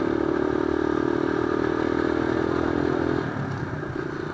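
Supermoto motorcycle engine running steadily while riding, heard from an onboard camera. About three and a half seconds in, the engine note drops and gets quieter as the throttle eases off.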